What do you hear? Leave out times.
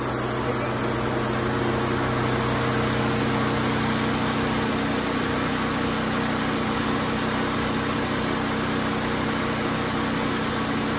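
Wood-Mizer portable sawmill engine running steadily.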